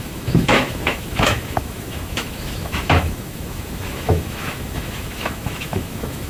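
Irregular knocks, clicks and thumps from someone moving about inside a wooden cabin, the loudest about half a second in and again about halfway through.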